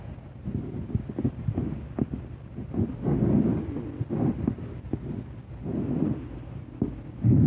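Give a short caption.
Kitchen things handled close to the microphone: irregular knocks and bumps.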